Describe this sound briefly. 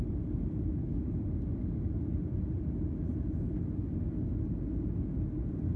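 Steady low cabin rumble inside a Boeing 737-800, the even noise of the engines and airflow heard from a passenger seat.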